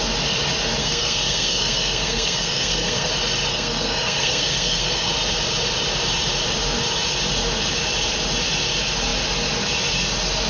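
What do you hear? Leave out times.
Bandsaw sawmill running steadily, its blade cutting lengthwise through a willow log, with an even hiss from the cut over the engine.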